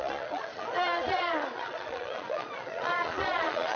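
Speech only: a woman talking into a microphone in a high, sweeping voice, with crowd chatter underneath.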